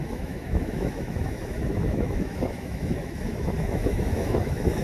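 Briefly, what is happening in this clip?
Wind buffeting the microphone over the constant rush of large lake waves breaking against a concrete seawall.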